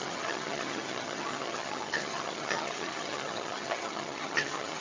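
Rain falling steadily, with a few sharp clinks of steel spoons against steel plates.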